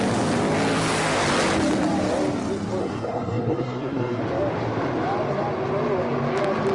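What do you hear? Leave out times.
Several sprint car engines running on a dirt oval, their pitch rising and falling as the cars lap.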